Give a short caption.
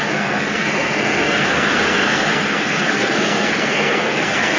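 Small lake waves washing onto a sandy beach, the wash rising and easing, with some wind on the microphone.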